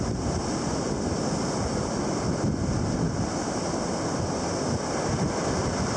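Steady rushing noise of wind on the microphone mixed with surf.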